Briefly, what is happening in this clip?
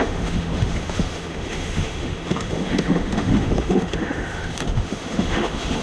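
Wind buffeting the microphone over water lapping at a bass boat, with scattered sharp clicks and knocks as bass are handled and clipped with a cull tag on the deck.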